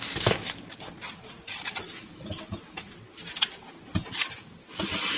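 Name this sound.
water tap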